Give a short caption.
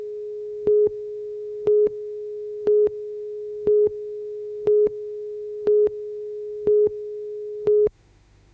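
Countdown-clock line-up tone on a television news videotape.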